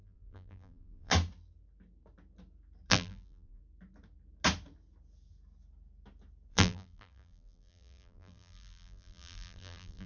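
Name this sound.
nail gun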